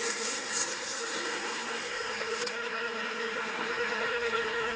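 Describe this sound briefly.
Manual metal lathe running with a steady hum and whine while a carbide parting tool cuts through a spinning blue acetal blank, stringy plastic swarf peeling off.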